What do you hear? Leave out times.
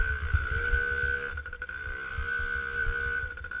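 Two-stroke 65cc motocross bike engine revving up and down repeatedly as the rider works the throttle through corners and straights, with a steady high whine above it. Heavy wind buffeting rumbles on the bike-mounted microphone.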